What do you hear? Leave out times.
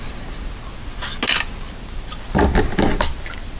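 Scissors snipping paper in a few separate cuts, with paper being handled between them.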